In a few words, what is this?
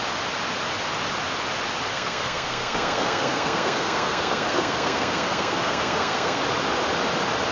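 stream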